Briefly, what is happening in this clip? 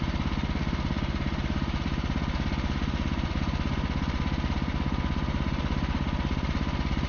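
Wood-Mizer LT15 portable sawmill's gas engine running steadily at an even speed, the saw head parked and not cutting.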